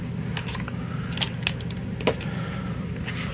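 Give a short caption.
A stack of Pokémon trading cards being handled and flipped through by hand: irregular soft clicks and snaps of card edges over a steady low hum.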